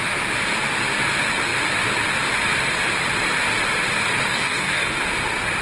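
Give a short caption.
An underground cave stream rushing steadily over rock, a constant even sound of running water.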